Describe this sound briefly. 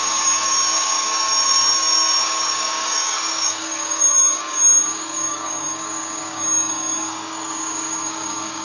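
Hobby CNC router cutting with a 2 mm three-flute cutter: a steady motor whine.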